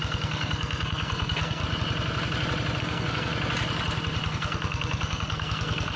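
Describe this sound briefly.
Single-cylinder diesel engine of a two-wheel hand tractor running steadily with a fast, even chugging while it plows a flooded rice paddy.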